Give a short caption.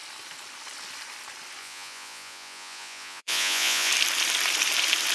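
Sliced potatoes sizzling in oil in a large wok over a fire.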